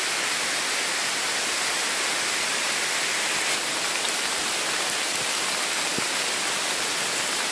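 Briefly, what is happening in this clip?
Steady heavy rain falling on rainforest foliage and leaf litter, with a few sharp drips now and then.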